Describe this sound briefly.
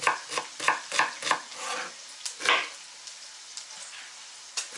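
Internal pork fat frying in a pan with a steady sizzle, spitting now and then.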